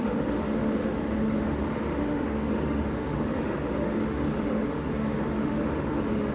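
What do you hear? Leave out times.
2000 Bard 3-ton wall-mounted heat pump running steadily in cooling mode: the rush of the condenser fan's air over a steady low hum from the compressor.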